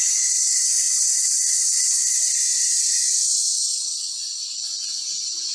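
Forest insects buzzing in a high, steady hiss that swells and then eases off, with a thin, steady, lower insect tone under it that stops about halfway through.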